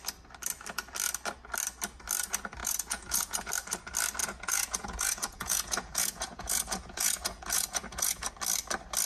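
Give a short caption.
Socket ratchet wrench clicking as nuts are backed off the gauge studs on a plastic boat helm panel.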